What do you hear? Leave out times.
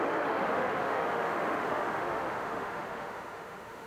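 Ocean surf.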